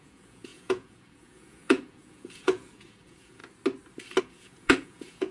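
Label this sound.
clicks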